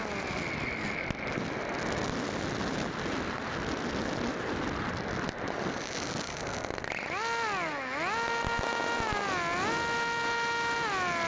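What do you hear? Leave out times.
RC flying wing's propeller motor heard through its onboard camera.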